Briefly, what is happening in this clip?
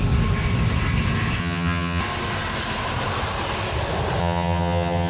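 An Airbus A380's four jet engines at takeoff thrust as the airliner runs down the runway: a loud, steady jet noise with a deep rumble.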